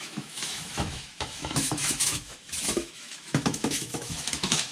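Packaging handled in irregular rustles and knocks: a wrapped AV receiver pulled out of its foam end caps and cardboard box, its plastic wrap crinkling.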